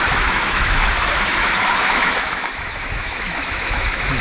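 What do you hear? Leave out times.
A creek running and babbling over rocks in a steady rushing wash, its sound shifting abruptly a few times. Scattered low thumps run underneath.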